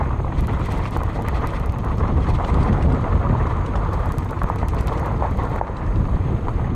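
Fat bike rolling fast over a dirt forest trail, heard as a steady low rumble and buffeting from wind and trail bumps on the action camera's microphone, with scattered small clicks and rattles from the bike. The rumble swells near the end.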